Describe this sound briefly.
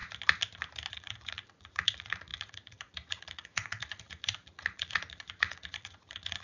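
Continuous fast typing on a Rama Works Thermal SEQ2 mechanical keyboard fitted with lubed Gateron Red Ink linear switches (205g0 lube, TX films), an aluminium plate and GMK keycaps, broken by a few brief pauses.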